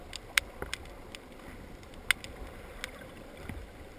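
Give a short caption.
Underwater sound heard through a GoPro's waterproof housing: a low, muffled rush of water that swells a few times as the diver moves, with many sharp little clicks and crackles scattered throughout.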